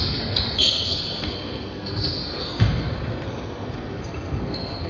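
Basketball game play: sneakers squeak repeatedly on the court floor, and the ball thuds on the floor near the start and again about three seconds in.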